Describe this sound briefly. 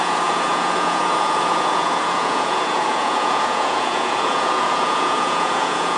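Robot vacuum cleaner running, a steady whirring hum from its suction fan and brushes.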